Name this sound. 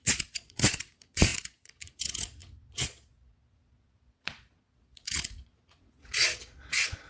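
ratchet wrench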